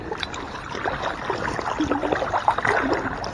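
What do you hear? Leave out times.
Water splashing and sloshing in irregular surges as a hooked brown trout is drawn into a rubber-mesh landing net in shallow creek water.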